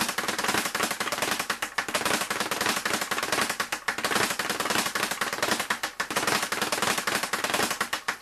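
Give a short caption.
Leather speed bag punched in a fast combination, rattling rapidly against the wooden rebound board in a continuous run of sharp impacts.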